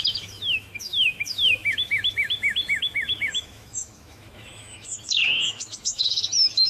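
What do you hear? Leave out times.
Several songbirds singing and calling in quick repeated notes and trills. The chorus grows denser.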